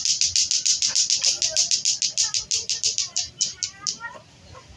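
A rapid run of sharp, high-pitched clicks, about eight a second, that slows and dies away about four seconds in.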